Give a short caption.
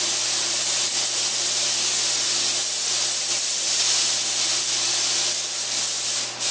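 Gravity-feed compressed-air spray gun hissing as it sprays paint onto a motorcycle fuel tank. It starts with a few short trigger bursts.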